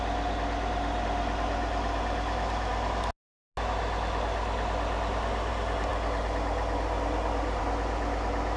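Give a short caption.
Truck-mounted core drilling rig's engine running steadily.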